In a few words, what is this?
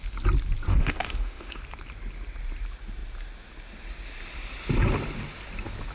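surf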